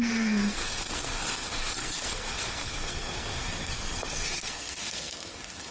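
Rustling in low blueberry bushes with a few light, scattered clicks as berries are picked and dropped into a hammered metal bowl. A short low hum, dipping slightly in pitch, comes just after the start.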